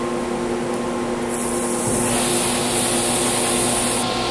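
Wood lathe running with a steady motor hum while sandpaper is held against the spinning wooden mirror frame, giving a continuous rubbing hiss that grows stronger about two seconds in. It is the finish-sanding stage of the turning.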